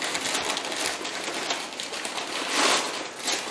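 Crumpled paper packing being rustled and crinkled by hands digging through it in a cardboard box, a busy crackling that swells loudest about two and a half seconds in.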